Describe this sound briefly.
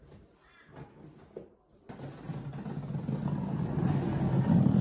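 Packing tape being ripped off a large cardboard shipping box.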